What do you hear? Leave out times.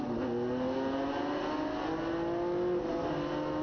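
A 1973 BMW CSL race car's straight-six engine running hard at racing speed. Its pitch climbs and drops again and again through gear changes.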